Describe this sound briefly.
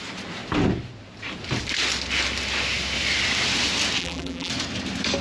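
Thin wood paneling being cut and handled: several bursts of sawing, with scattered knocks and clatter of boards.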